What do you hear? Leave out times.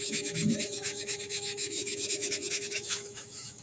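Felt-tip sketch pen rubbing across paper in quick, even strokes while colouring in a shape, with two brief pauses.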